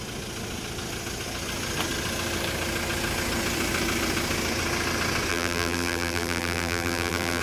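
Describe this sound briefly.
Hyundai Porter refrigerated truck's engine idling steadily.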